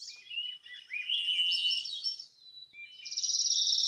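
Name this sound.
bird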